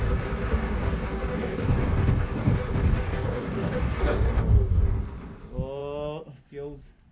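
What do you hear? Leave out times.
Classic Mini's A-series four-cylinder engine started on a fresh battery after months of sitting.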